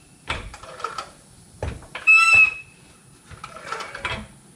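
Hydraulic floor jack being pumped under load while raising the car's rear subframe. A squeak comes with a pump stroke about two and a half seconds in, with light clicks and knocks between strokes.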